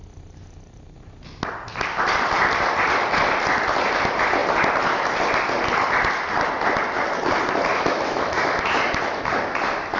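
Audience applauding. It starts about one and a half seconds in, holds steady, and dies away near the end.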